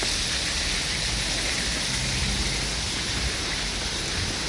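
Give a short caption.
Steady outdoor ambience.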